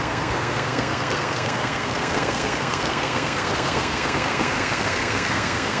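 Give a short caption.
Heavy rain falling steadily.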